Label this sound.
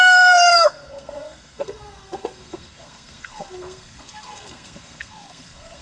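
rooster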